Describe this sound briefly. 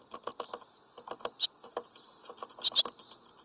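Great tits pecking and hammering at seeds on a wooden bird feeder: quick runs of sharp taps in irregular bursts, with short pauses between.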